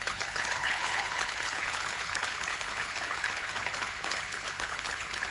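A large audience applauding: dense, steady clapping that breaks out suddenly and tapers slightly near the end.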